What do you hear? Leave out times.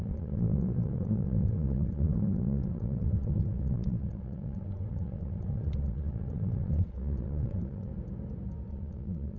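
Car being driven along a road: steady low engine and tyre noise.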